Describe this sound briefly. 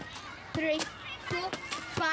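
Football kick-ups.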